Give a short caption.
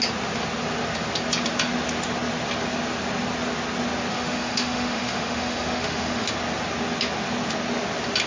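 Click-type torque wrench tightening oil pump bolts to 20 foot-pounds.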